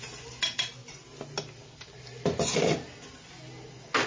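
Light clinks of a stainless-steel mixer-grinder jar against a bowl as ground powder is tipped out. A longer rattling scrape comes about two and a half seconds in, and a sharp knock near the end as the bowl is set down.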